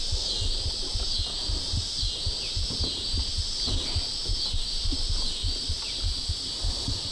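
Steady chorus of insects, a high buzz that swells and falls about once a second, over soft low knocks and rumble.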